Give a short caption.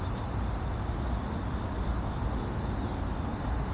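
Insects chirping steadily in a high band, over a steady low rumble.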